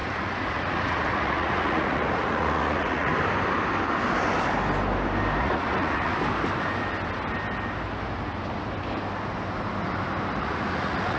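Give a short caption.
Komatsu high-reach demolition excavator running steadily while its hydraulic crusher jaws bite into a brick wall.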